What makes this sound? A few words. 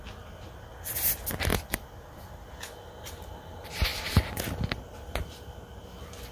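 rustling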